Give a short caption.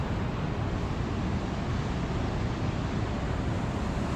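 River rapids rushing over rocks.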